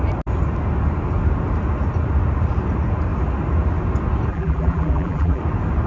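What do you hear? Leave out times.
Steady in-flight cabin noise of an Airbus A330: a deep, even rumble of engines and airflow heard from inside the cabin.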